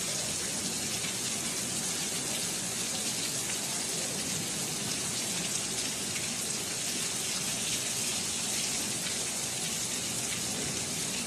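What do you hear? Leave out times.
Heavy rain falling steadily on a flooded street and puddles.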